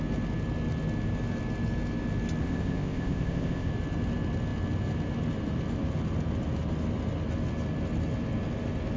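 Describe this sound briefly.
Airbus A320 jet engines at takeoff thrust during the takeoff roll, heard from inside the cabin over the wing: loud and steady.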